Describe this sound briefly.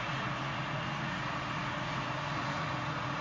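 Claas Jaguar self-propelled forage harvester chopping grass under load, with the tractor towing the silage wagon running alongside.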